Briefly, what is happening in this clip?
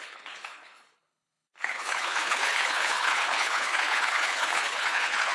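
Audience applause in three stretches.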